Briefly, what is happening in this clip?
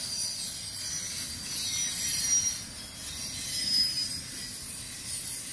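Double-stack intermodal freight train's well cars rolling past: a steady low rumble of steel wheels on rail, with high-pitched wheel squeal coming and going in several thin tones.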